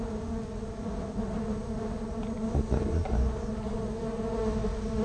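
A disturbed stingless-bee colony buzzing steadily around the microphone as its opened nest is moved into a hive box, with a faint knock or two about halfway through.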